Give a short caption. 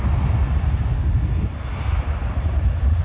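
Airliner engines passing close by: a loud, deep rumble with a hiss above it.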